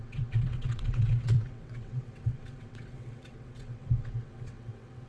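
Computer keyboard keystrokes tapped one after another, with a couple of louder strokes, as a password is typed at a sudo prompt and entered. The clicks thin out near the end.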